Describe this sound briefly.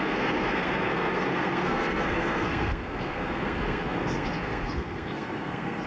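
Freight train of tank wagons rolling away on the rails: a steady rumble of wheels on track that slowly fades as the train recedes.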